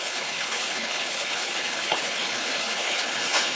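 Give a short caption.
Shimeji mushrooms sizzling steadily in a hot wok as they cook off their water, with a few sharp clinks and knocks along the way.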